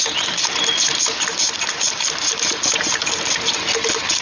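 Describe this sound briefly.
Lamb sucking milk from a feeding bottle, in quick rhythmic pulls and sucks.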